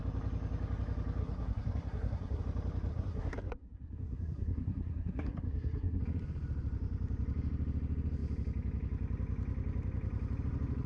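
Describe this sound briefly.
Motorcycle engine idling steadily.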